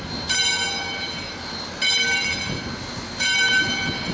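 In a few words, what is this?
locomotive bell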